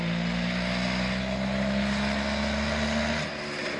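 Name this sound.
chainsaw engine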